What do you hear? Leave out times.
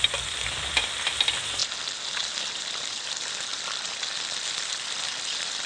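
Bacon frying in a small camping frying pan: a steady sizzle with fine crackling spits of fat.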